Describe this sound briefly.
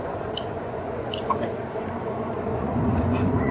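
Electric bike rolling along a street and sidewalk: steady tyre and wind noise with a faint steady whine.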